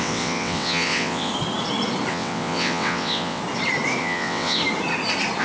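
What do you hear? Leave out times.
Many short, high chirping calls scattered throughout over a steady outdoor background hiss, with a few sharp clicks.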